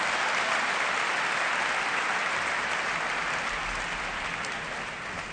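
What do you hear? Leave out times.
Audience applauding in a concert hall.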